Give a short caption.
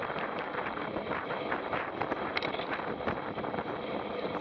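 Steady vehicle running noise mixed with wind buffeting the microphone, with scattered light clicks and no break.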